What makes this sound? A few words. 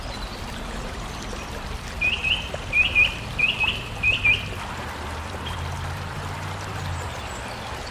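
bird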